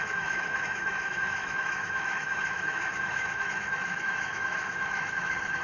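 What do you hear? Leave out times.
Sound of a real DF5 diesel locomotive's engine idling steadily, played back by an ESU LokSound 5 decoder through the small speaker of an HO scale model, with a steady high whine over the engine hum.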